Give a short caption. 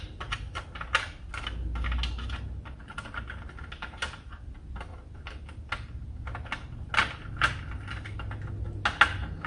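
Plastic parts of an X-Shot Longshot foam-dart blaster being handled and tried together, giving irregular light clicks and taps with a few dull low bumps.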